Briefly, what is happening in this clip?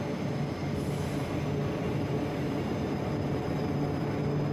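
Queensland Rail electric suburban trains moving through an underground station platform: a steady rumble of wheels and traction with thin, high squeal from the wheels on the rails.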